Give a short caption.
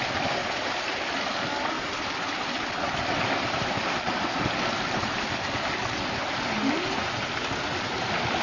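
Steady rush of a small stream running over rocks, an even hiss that holds level throughout.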